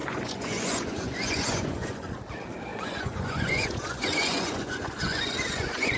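Electric drive motor and gears of an FTX Kanyon RC crawler whining, the pitch rising and falling as the throttle is worked. The tyres crunch and click over loose rocks.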